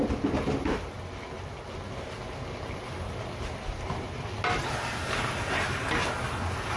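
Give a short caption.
Wooden spoon stirring pork in a stainless steel sauté pan, scraping and knocking against the metal, over a light sizzle of the meat frying.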